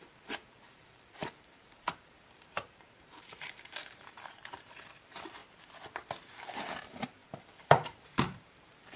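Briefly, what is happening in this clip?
Old slime being mixed by hand, stretched, folded and pressed, giving sharp sticky clicks and pops at irregular intervals.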